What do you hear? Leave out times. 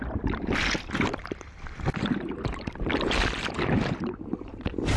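Water splashing and churning around a body-mounted camera as a swimmer frantically backpedals away from a great white shark.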